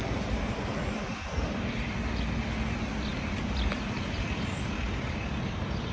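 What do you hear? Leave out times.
Steady low drone of a distant seaplane's propeller engine running.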